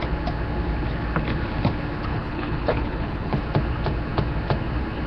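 About ten faint, irregular clicks, the sound of a computer mouse, over a steady low background hiss.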